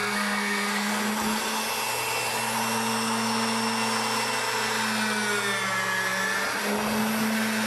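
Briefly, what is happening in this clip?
Electric motor of a home-made agitator running steadily, churning hot water and Simple Green in a PVC soaking tube.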